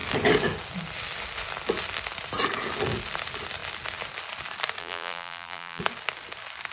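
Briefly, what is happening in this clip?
Spinach rice sizzling in a stainless steel pan, stirred and tossed with a metal spoon that scrapes and clinks against the pan at irregular moments over a steady frying hiss. The rice is being mixed over medium heat until the spinach leaves are cooked through.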